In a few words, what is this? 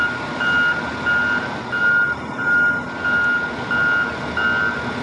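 backup alarm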